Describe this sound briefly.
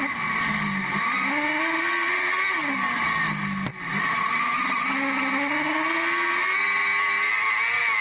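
Crosscar's engine heard from inside the cockpit at racing speed, its pitch climbing and falling over and over as it accelerates, shifts and lifts off through the corners.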